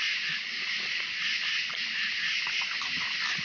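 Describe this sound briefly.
Raccoons chewing and crunching food at a wooden feeding table.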